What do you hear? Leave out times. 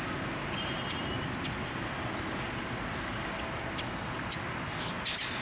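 Birds calling: a few short whistled notes early on.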